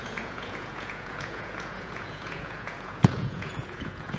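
Table tennis rally: the plastic ball clicks sharply off the rubber paddles and the table at irregular intervals, with the loudest hit about three seconds in. Under the clicks runs a steady wash of crowd noise.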